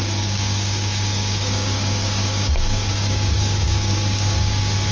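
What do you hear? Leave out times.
Steady hum with an even hiss over it, as meat fries in a cast-iron grill pan on the hob.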